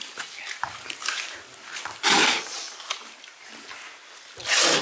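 Two short, loud, animal-like cries, dog-like, from a human performer, about two and a half seconds apart, with faint shuffling between them.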